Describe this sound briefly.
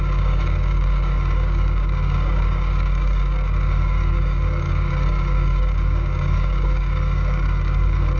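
A boat engine running at a steady speed, a constant drone that keeps the same pitch throughout.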